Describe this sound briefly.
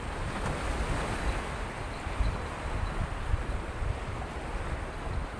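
Wind blowing on the microphone, a steady rushing with gusty low buffeting, over the wash of sea waves.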